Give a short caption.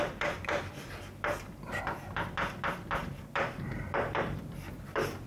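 Chalk writing on a chalkboard.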